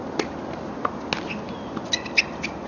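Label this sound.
tennis ball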